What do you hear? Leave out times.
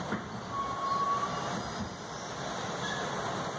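Interior running noise of an MBTA Red Line 1900-series subway car pulling into its terminal station, a steady rumble and hiss of wheels on rail.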